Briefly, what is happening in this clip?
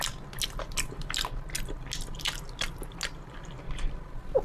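Close-miked chewing of steamed fish eaten by hand: many small wet mouth clicks throughout, broken by about seven louder, longer noisy bursts.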